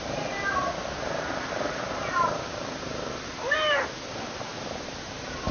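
Savannah cat giving short, soft chirping meows while being stroked: three calls, the last and clearest about four seconds in, rising then falling in pitch.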